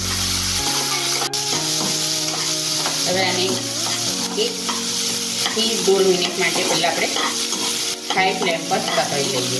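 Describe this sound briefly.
Chopped onion, capsicum, garlic and ginger sizzling in hot oil in a metal kadai while being stirred and scraped round the pan with a perforated metal spatula.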